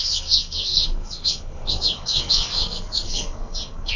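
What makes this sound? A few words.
sparrow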